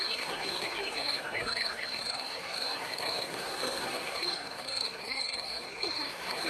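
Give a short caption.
Night-time cricket chorus: a steady high chirping that pulses evenly.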